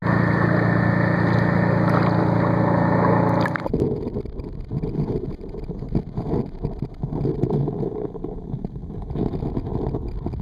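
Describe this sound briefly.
Muffled underwater noise picked up by a waterproof camera below the surface: a steady low rumble of water moving around the camera.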